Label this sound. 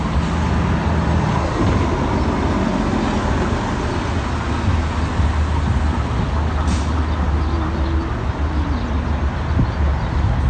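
car horn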